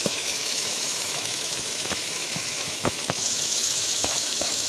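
Onions and tomatoes frying in oil in a pot: a steady sizzle, with a few short sharp clicks and crackles scattered through it. The sizzle grows a little brighter about three and a half seconds in.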